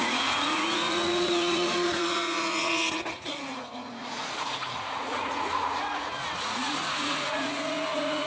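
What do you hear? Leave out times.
Hillclimb race cars at full throttle, one pass after another, their engines revving up and dropping through gear changes, with tyre squeal.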